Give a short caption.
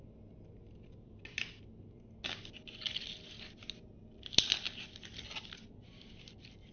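Fillet knife cutting through a small blue rockfish on a plastic cutting board: a series of short, irregular scraping cuts as the blade works through skin, scales and bone.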